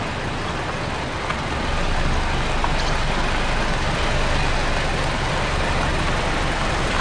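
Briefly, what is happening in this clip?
Mercedes-Benz E-Class sedan driving slowly across stone paving.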